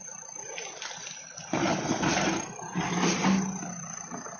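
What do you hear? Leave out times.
JCB 4DX backhoe loader's diesel engine running as the machine rolls its bucket and wheels over beer cans, crushing them with bursts of crunching and rattling metal. The crunching comes in several waves.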